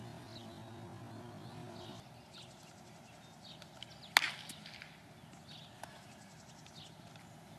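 A single loud, sharp crack of a baseball impact about halfway through, followed by a fainter click a couple of seconds later. Faint bird chirps throughout, and a low hum that stops about two and a half seconds in.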